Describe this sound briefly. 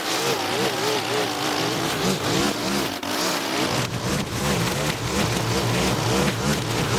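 Gas-powered lawn equipment engine running steadily under load, its pitch wavering up and down as it works, with a few brief dips in level.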